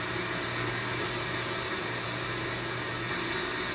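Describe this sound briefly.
Homemade one-transistor regenerative radio receiver putting out a steady hiss of static as its tuning dial is turned slowly.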